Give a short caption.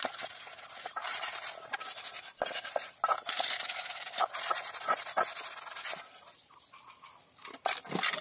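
Hands scrubbing a soapy pot, with rubbing and scraping and scattered small clinks.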